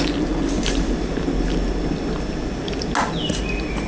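A hand mixing rice on a stainless-steel plate: soft squishing, with one sharp click of fingers or a ring against the metal about three seconds in, over a steady low hum. A few short high chirps, like a bird's, come near the end.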